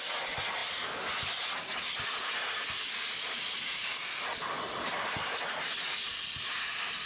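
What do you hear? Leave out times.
Compressed-air blow gun blowing off a race car's engine bay.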